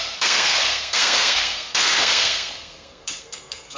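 VHS bullpup assault rifle firing in an enclosed indoor range booth: three loud reports roughly three-quarters of a second apart, each ringing on in the booth. Light clicks of the rifle being handled follow near the end.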